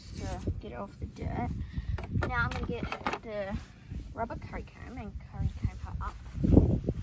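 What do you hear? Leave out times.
Indistinct talking through most of the stretch.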